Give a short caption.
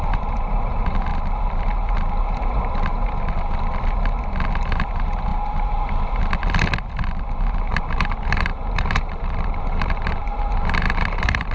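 Steady wind rush on the camera microphone of a bicycle descending fast downhill.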